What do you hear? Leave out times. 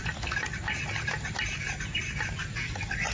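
Birds chirping over a low steady hum.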